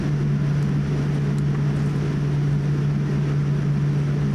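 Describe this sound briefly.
Cabin noise inside a Boeing 787-8 airliner taxiing on the ground, engines at idle: a steady low hum under an even hiss, unchanging throughout.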